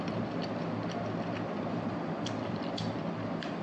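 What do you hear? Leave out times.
Eating noises.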